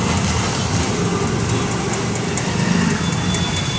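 A small motor running with a steady low drone, with no hammer blows.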